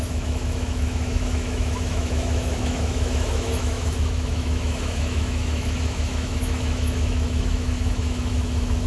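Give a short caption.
A bus running along a road, heard from aboard.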